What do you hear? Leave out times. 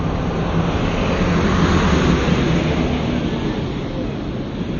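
A motor vehicle passing on a city street.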